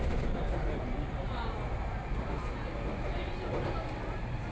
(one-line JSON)
{"title": "Taipei, Taiwan - in the MRT train", "date": "2012-11-03 10:32:00", "latitude": "25.12", "longitude": "121.51", "altitude": "16", "timezone": "Asia/Taipei"}